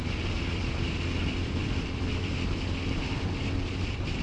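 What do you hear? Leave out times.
Honda CBR1100XX Blackbird's inline-four engine running at a steady road speed, with wind rushing over the microphone.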